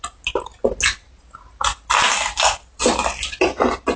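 A man biting into a piece of crispy battered fried chicken and chewing it: a run of short, sharp crunches, the loudest and densest about two seconds in.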